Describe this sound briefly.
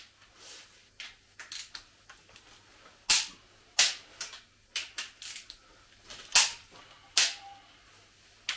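Click-type torque wrench clicking as the cylinder head bolts of a Volvo D67C diesel engine are tightened to torque in sequence: a dozen or so sharp clicks at uneven intervals, with fainter clicks between them.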